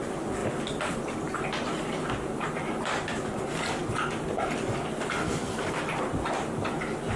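Akita dogs lapping and licking at a metal water bowl: irregular wet clicks and slurps with light taps against the bowl, and a dull thump near the end.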